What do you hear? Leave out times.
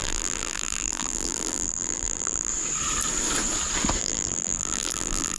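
Spinning reel being wound in on a hooked fish, with a few sharp knocks from handling the rod. A steady high-pitched insect drone runs throughout.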